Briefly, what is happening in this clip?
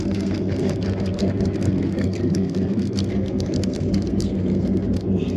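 A boat engine running steadily with a low, even hum.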